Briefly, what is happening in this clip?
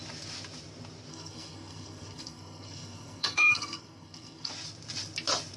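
Spoon stirring and scraping roasted semolina and dry fruits in a metal kadhai, over a steady low hum.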